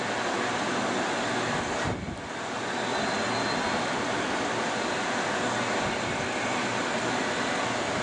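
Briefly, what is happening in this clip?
Leblond Model NI heavy-duty engine lathe running smoothly at its top spindle speed of 400 RPM, the geared headstock and 24-inch four-jaw chuck spinning with a steady mechanical running noise.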